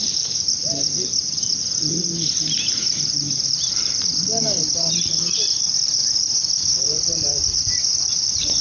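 Steady, high-pitched chorus of chirring insects, typical of crickets, going on without a break. Faint low voices murmur underneath.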